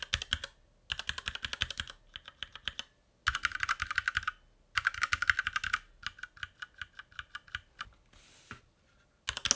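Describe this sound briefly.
Typing on a Ducky Mecha SF 65% mechanical keyboard with Cherry MX Red switches and a metal plate and body.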